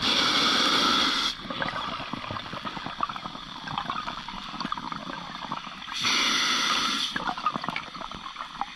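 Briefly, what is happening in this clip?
Scuba diver breathing underwater through a regulator.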